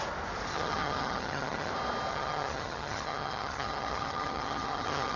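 Freight train of autorack cars rolling past with a steady rumble, overlaid by a high steady squealing tone that sounds three times, briefly twice and then for about two seconds.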